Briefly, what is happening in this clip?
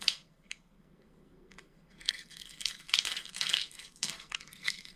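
A dry bar of soap, scored into a grid of small cubes, crunching and crackling as a utility-knife blade and fingertips break the cubes off. It comes in irregular bursts of crackles with short pauses between them, and a few sharp single snaps.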